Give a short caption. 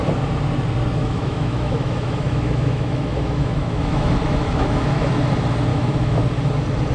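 Steady low drone of a sportfishing boat's engine running, with a few faint clicks of fishing tackle being handled.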